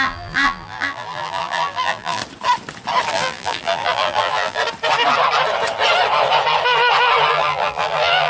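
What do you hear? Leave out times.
A calf mooing in a series of long calls that rise and fall in pitch.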